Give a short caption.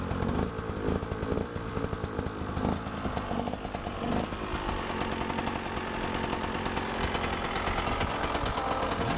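A 2008 KTM EXC 125 two-stroke engine with a motocross crankshaft being kick-started for its first start.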